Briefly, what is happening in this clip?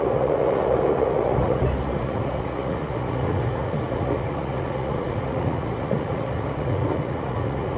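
Running noise heard inside the motor car of a JR West 321 series electric train with Toshiba traction equipment: steady rolling noise and motor hum.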